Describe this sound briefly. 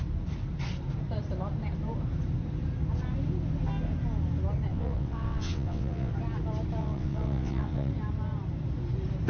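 Voices talking in the background over a steady low rumble, with a few short clicks.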